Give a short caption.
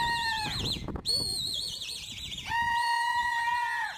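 Loud whistling in a string of held notes, some warbling and one gliding down in pitch, broken by a few abrupt short gaps.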